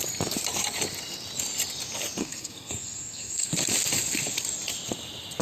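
Irregular rustling and crackling of dry leaf litter and twigs, with one louder crunch about three and a half seconds in.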